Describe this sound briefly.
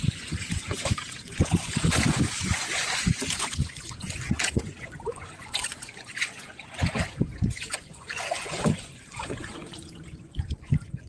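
Sea water splashing and trickling around a small fishing boat, with irregular knocks and thuds.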